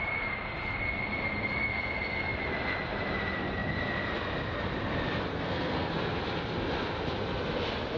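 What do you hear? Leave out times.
Boeing VC-25A (747-200 airframe) on final approach with gear down, its four General Electric CF6-80C2 turbofans running as a steady loud roar.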